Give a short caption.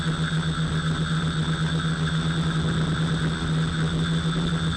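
FPV quadcopter's electric motors and propellers buzzing at steady throttle, recorded by the onboard camera, with a fast flutter in the sound.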